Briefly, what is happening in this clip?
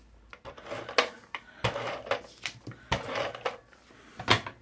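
Scotch Advanced Tape Glider adhesive gun run along a sheet of paper to lay down tape, with a series of sharp plastic clicks and clatters and rasping stretches between them.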